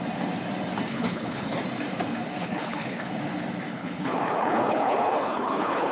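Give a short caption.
Pullman passenger coaches rolling past at speed, their wheels clicking over the rail joints.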